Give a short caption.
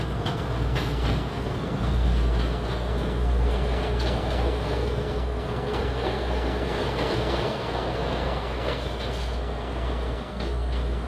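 Diesel passenger train heard from the driver's cab, running with a steady low engine drone and wheels clattering over the rails.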